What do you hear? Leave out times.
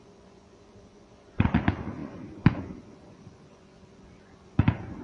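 Aerial firework shells bursting: a series of sharp bangs, some coming in quick clusters, each trailing off into an echoing rumble.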